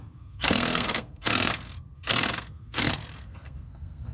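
Cordless power ratchet whirring in four short bursts, the first the longest, spinning in the Jeep Wrangler's front driveshaft bolts.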